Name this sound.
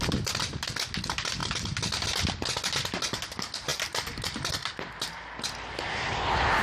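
paintball marker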